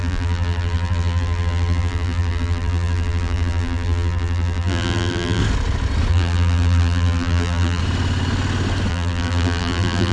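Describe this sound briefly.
KTM parallel-twin adventure motorcycle engine running under way, with wind rushing past.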